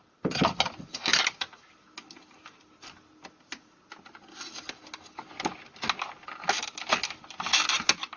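Light clicking and rattling of hard plastic parts as a toy RC truck's front steering housing is handled and worked apart with a small screwdriver. The clicks come in a short cluster about half a second in and a longer run from about four and a half to eight seconds in.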